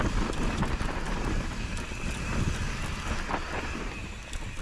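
Mountain bike rolling fast down a dry dirt trail: wind buffeting the camera microphone with a heavy rumble, over the steady noise of knobby tyres on dirt and loose rock, with scattered rattling clicks from the bike.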